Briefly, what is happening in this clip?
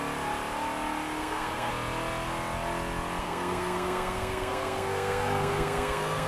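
Carbureted 402-cubic-inch small-block Chevy V8 running a dyno power pull under load, its pitch climbing steadily as the rpm rises.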